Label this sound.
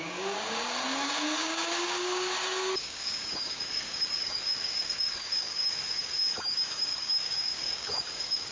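router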